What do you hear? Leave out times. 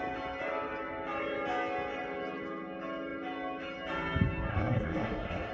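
A ring of six heavy church bells, tenor 18 cwt in E, being rung down from outside the tower: strokes come in quick, overlapping succession as the bells are lowered. A few low rumbles swell up now and then under the bells.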